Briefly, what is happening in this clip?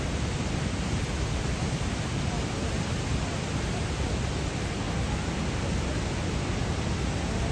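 Niagara Falls' falling water as a loud, steady rush of noise.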